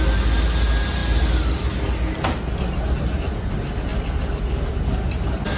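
A pneumatic die grinder whines steadily, then winds down and stops about two seconds in, and starts again near the end. In between come a sharp metallic clink and a run of quick scraping and tapping from hand tools on the cylinder head, over a steady low workshop hum.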